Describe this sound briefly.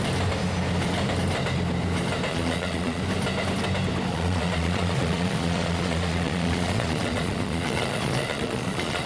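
Series 87 Twilight Express Mizukaze diesel-electric train passing close by: a steady low drone from its diesel engines, with wheels clicking over the rail joints.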